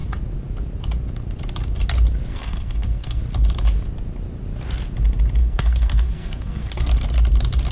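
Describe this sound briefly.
Typing on a computer keyboard: irregular runs of keystrokes with short pauses between them.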